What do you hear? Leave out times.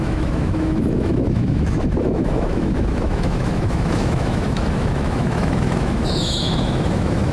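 Go-kart ride noise picked up by a helmet-mounted camera's microphone: a steady, dense rumble with wind buffeting.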